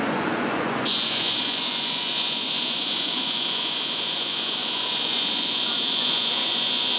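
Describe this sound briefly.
Railway platform departure bell.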